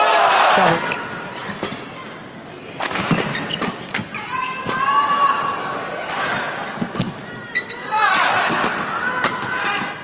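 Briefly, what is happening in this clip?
A badminton doubles rally: rackets crack against the shuttlecock again and again at an uneven pace, with short high squeaks from the players' shoes on the court.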